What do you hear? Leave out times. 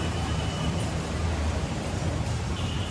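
Street traffic noise: a steady rumble of engines and passing vehicles on a busy city road.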